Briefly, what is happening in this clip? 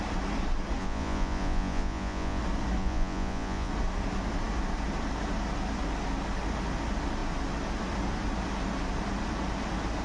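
Interior noise of a Solaris Urbino 18 IV electric articulated bus under way: a steady low rumble of tyres and road with a faint steady whine.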